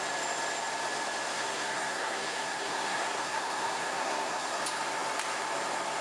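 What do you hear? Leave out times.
Vial washing and drying machine running: a steady whir and rush of fan-driven air with a constant whine in it.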